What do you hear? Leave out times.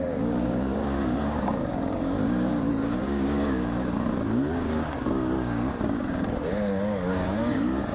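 Enduro dirt bike engine revving hard and constantly changing.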